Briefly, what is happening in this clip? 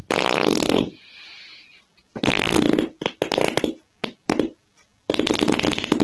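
A string of farts, about fifteen one after another with dead-silent gaps between.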